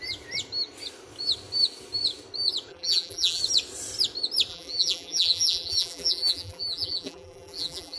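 Baby chicks peeping over and over: short, high, downward-sliding peeps, several a second, some louder than others. Beneath them is a low steady hum.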